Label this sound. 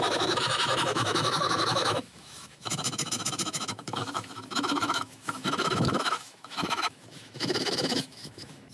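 wood rasp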